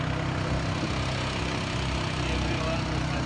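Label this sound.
outboard motor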